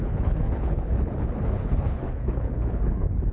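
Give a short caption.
Heavy wind buffeting on the microphone: a loud, steady rumble of rushing air with no clear engine note.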